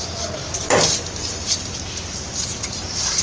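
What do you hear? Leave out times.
Knife knocking against the tabletop while a large fish is gutted and cut open.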